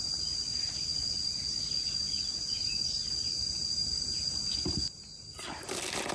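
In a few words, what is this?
running water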